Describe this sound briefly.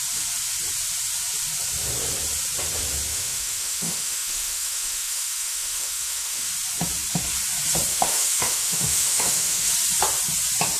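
Sliced onion sizzling as it fries in a hot pan, a steady hiss.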